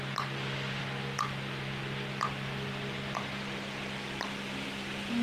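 Six sharp clicks, about one a second, over a steady hiss and low hum.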